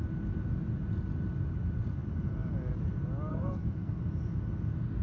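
Airliner's jet engines during the takeoff roll, heard from inside the cabin: a loud, steady rumble with a thin high whine running over it.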